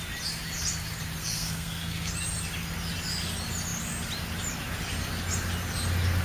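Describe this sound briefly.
Small birds chirping and calling again and again in the background over a low outdoor rumble.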